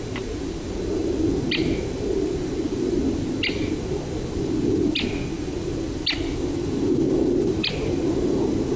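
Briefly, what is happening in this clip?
Great spotted woodpecker calling.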